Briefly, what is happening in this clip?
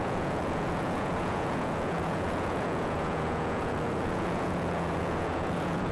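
Onboard sound of an E-flite Eratix RC plane's electric motor and spinning propeller in flight, heard from a camera mounted on the plane, with loud wind rush over the microphone.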